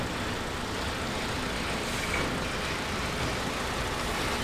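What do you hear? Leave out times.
Road traffic: cars and heavier vehicles passing, a continuous engine and tyre rumble.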